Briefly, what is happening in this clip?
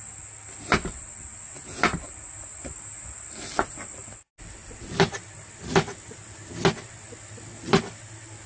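Kitchen knife chopping through fresh bamboo shoots onto a cutting board.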